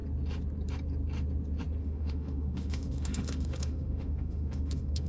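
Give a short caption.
Biting into and chewing a crispy peanut butter wafer bar: a steady run of small, crisp crunches.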